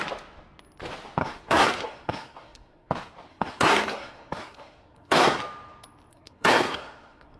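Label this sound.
pistol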